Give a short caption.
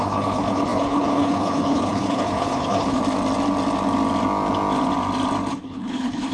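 No-name hot air rework station running with a loud, steady mechanical buzz, the whole unit vibrating so hard it moves on the bench, which the owner puts down to a vacuum seal on the bottom of the unit left in place.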